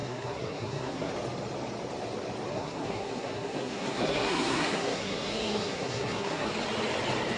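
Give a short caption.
Scania K320 IA articulated bus driving at speed, heard from the driver's seat.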